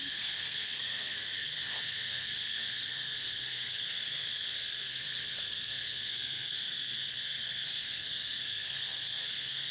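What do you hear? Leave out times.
A steady, unbroken chorus of insects, with a few faint short sounds now and then.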